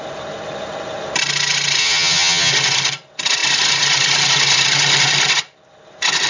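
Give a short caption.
Half-inch bowl gouge cutting the outside of a spinning wooden bowl blank on a lathe at about 800 RPM.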